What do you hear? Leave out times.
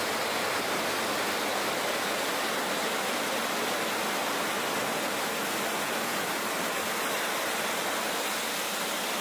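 Steady rush of white water churning in the wake astern of a powerboat running at speed.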